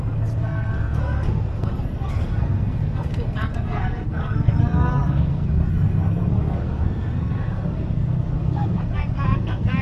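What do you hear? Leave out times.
Busy city street: a steady low rumble of road traffic under bursts of people talking close by.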